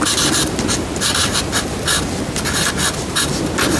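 Sharpie permanent marker writing letters on the bare wood of a canvas stretcher bar: a run of short, faint scratchy strokes coming in quick bunches with brief pauses between letters.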